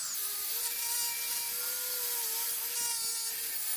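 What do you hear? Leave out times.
Angle grinder with a wire wheel brush, running and scrubbing rust off small steel hacksaw parts: a steady motor whine over a loud hiss.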